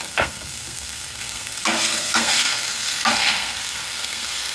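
Sliced peppers and onions sizzling on a Camp Chef flat top griddle as a metal spatula stirs and scrapes them across the hot steel. There is a single knock about half a second in, and three sharp scrapes of the spatula between one and a half and three and a half seconds in.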